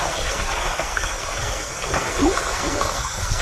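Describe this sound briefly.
River water lapping and gurgling against a kayak's hull as it drifts, in many small irregular splashes over a low rumble.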